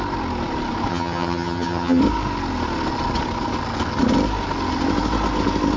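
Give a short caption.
Two-stroke enduro motorcycle ridden over a rough, stony track, its engine revs rising and falling repeatedly with the throttle, over a steady high tone.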